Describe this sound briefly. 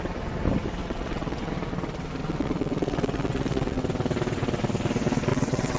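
Black Hawk helicopter running with a steady rotor and turbine drone.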